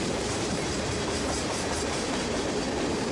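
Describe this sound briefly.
Freight train tank cars and boxcars rolling steadily past at close range: a loud, continuous rumble and clatter of steel wheels on the rails.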